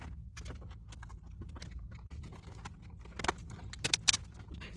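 Light clicks and small rattles of plastic laptop case parts being handled as an iBook G3 clamshell's top case is lifted off and turned over, with a quick run of sharper clicks about three to four seconds in.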